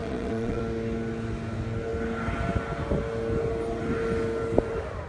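A steady mechanical hum over a low rumble that cuts off about four and a half seconds in, with a single light click shortly before it stops.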